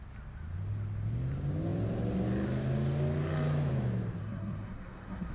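A motor vehicle's engine on the adjacent road, its note rising to a peak about three seconds in and then falling away.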